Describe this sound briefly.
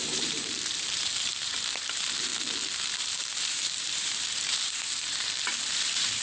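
Pork neck meat sizzling steadily on a hot flat griddle plate, with a few sharp clicks of the metal cleaver and tongs against the plate.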